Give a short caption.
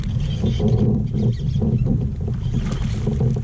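Wind buffeting the microphone with a steady low rumble, over water sounds around a kayak, with light clicks and rattles as a fishing reel is cranked during a fight with a fish.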